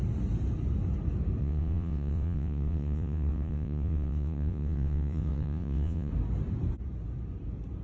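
Steady low rumble of an airliner's engines and rushing air heard inside the cabin as the plane descends to land. The level drops a little and the sound changes slightly about seven seconds in.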